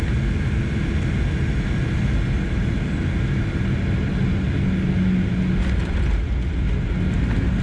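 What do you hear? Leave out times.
Airliner cabin noise: a steady low rumble of engines and airflow with a few steady engine tones.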